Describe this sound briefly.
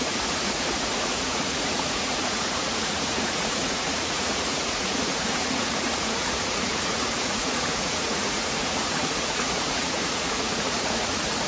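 Shallow forest stream running over rocks: a steady rush of water with no breaks.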